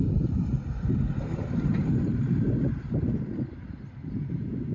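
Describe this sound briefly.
Wind buffeting the microphone.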